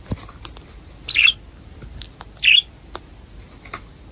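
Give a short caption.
Budgerigar chirping and warbling in short bursts.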